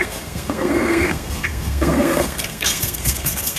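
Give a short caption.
Ragdoll kitten mewing.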